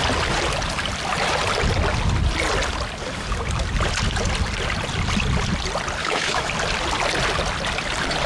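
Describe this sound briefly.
Shallow river current running steadily around wading legs, with splashing as a landed steelhead thrashes in the water at the angler's feet.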